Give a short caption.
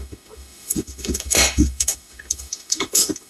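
Irregular small clicks, taps and knocks of hands handling a bank of three Amal Concentric carburettors and the rubber fuel pipe being refitted to them.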